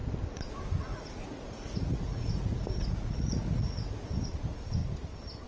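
A small bird calling over and over, a short high note about twice a second, with a low rustle underneath and a single sharp click about half a second in.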